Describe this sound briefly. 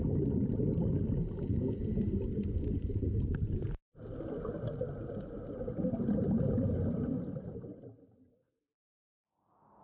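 Muffled underwater rumble of moving water picked up by a camera in its dive housing, with scattered clicks.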